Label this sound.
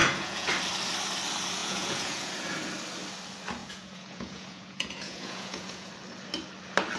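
frying pot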